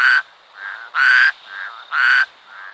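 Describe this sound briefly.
Frogs calling at night. First comes a series of short repeated croaks over a steady background of calling.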